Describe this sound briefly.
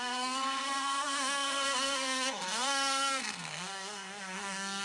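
RC powerboat driven by a converted two-stroke chainsaw engine, running at high revs.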